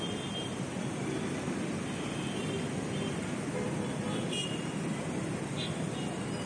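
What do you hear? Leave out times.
Steady rush of an artificial rock waterfall splashing into its pool, mixed with road traffic noise.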